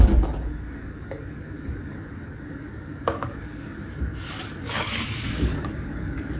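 A heavy thump as a glass jar of pickled red cabbage is set down on a stone board. A single light click follows a few seconds later, then a brief rustling hiss.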